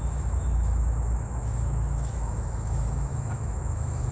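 Steady high-pitched insect chorus, an unbroken shrill trill of crickets, over a low rumble on the microphone.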